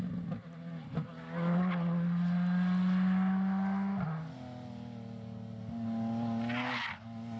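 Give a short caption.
Rally car engines revving hard through corners, pitch climbing and dropping again and again with the gear changes, as one car after another passes: older BMW 3 Series saloons and a Skoda Fabia R5. A couple of hissing bursts of tyre noise break in.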